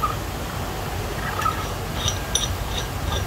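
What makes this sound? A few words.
drive belt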